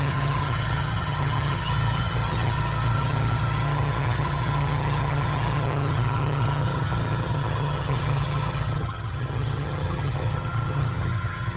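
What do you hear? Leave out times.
Motor scooter engine idling steadily.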